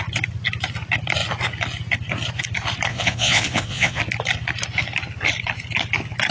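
Footsteps and donkey hooves on a road: faint, irregular scuffs and clicks, several a second, over a low steady hum.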